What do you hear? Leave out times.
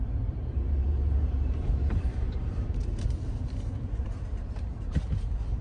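Cabin noise of a 2017 Chevy Tahoe being driven slowly: a steady low rumble of engine and tyres, heard from inside the truck, with a few faint ticks.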